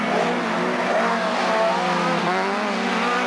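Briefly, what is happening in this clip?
Race car engines revving hard as several cars pass, the pitch repeatedly rising and falling through the gears.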